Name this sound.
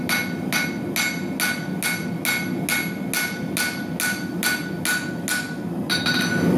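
hammer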